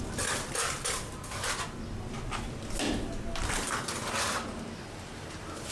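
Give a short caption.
Mason working mortar with hand tools.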